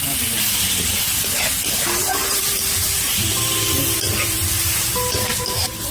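Tomatoes and ground spices sizzling as they fry in a metal kadhai, while a metal spatula stirs and scrapes through the masala. A few sharp knocks of the spatula against the pan stand out.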